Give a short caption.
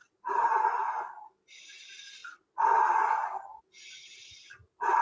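A man breathing deeply in a steady cycle.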